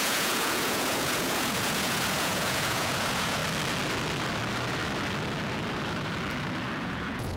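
F/A-18 fighter jet's engines at full power during a catapult launch, a loud, dense rush that thins out in its highest sounds as the jet climbs away. Near the end it changes abruptly to a deeper rumble.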